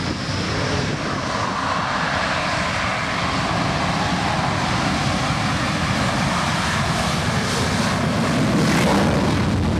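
Engines of a pair of twin-engine F/A-18 fighter jets at takeoff power as they roll down the runway together: a loud, steady jet rush that swells slightly near the end.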